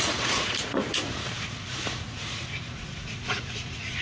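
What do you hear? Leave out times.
Rustling and tearing of card and plastic packaging as photocard packs are opened and handled, with light clicks of cards being picked up and set down.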